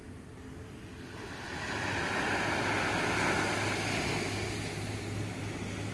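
Sea waves washing up the beach, a steady surf hiss that swells about one and a half seconds in and then eases a little.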